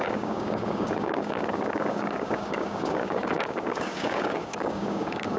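Wind buffeting the microphone in the open bed of a moving pickup truck, over the truck's running and road noise.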